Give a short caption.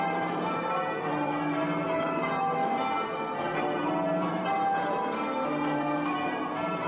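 Church tower bells being change-rung, struck one after another in an even, unbroken stream of overlapping tones.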